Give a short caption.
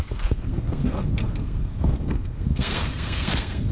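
Wind buffeting the microphone, a steady low rumble.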